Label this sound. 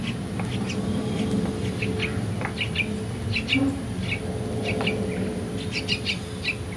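bird chicks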